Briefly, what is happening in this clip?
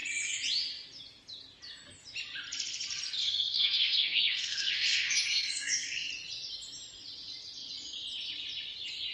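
Many small birds chirping at once, a dense twittering of rapid short chirps that swells and fades in waves.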